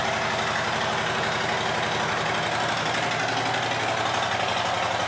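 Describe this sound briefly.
Harley-Davidson Fat Boy 114's Milwaukee-Eight 114 V-twin firing up and idling loudly through Vance & Hines aftermarket pipes.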